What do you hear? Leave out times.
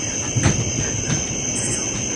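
Crickets and other night insects trilling steadily.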